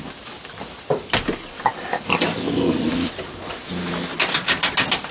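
Raccoons making low growls and chitters, mixed with scattered knocks and scuffles on a wooden deck. Just past the middle comes a quick run of about six sharp clicks.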